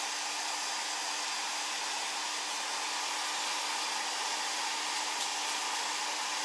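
Hair dryer running steadily, blowing on an eyelash curler to warm it; a steady low hum runs under the rush of air.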